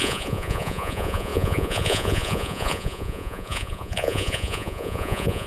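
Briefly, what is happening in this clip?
Kayak paddle strokes dipping and splashing in calm water at an uneven pace.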